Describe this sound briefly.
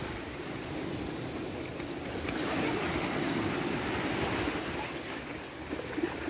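Sea waves breaking and washing up the beach in a steady rush.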